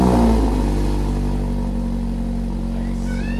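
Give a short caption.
2016 Mazda MX-5 Miata ND four-cylinder engine breathing through a Goodwin Racing RoadsterSport Superstreet exhaust with its baffle removed, catching on its first start.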